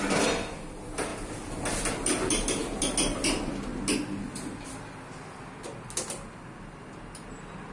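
Lift doors sliding open at ground level, with a run of sharp clicks and knocks, then quieter running as the lift doors close again.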